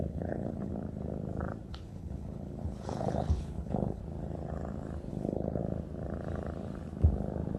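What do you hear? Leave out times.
Balinese cat purring steadily and faintly while it is stroked on the head, a content purr.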